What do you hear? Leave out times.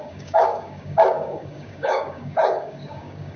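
Shelter dogs barking repeatedly in runs of short barks with brief pauses between, over a steady low hum.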